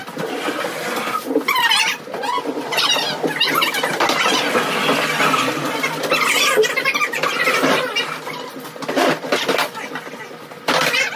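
Sounds of hand-cleaning furniture: short high squeaks of a gloved hand wiping a wooden dresser top, with many clicks, taps and knocks of things being handled, and muffled voices now and then.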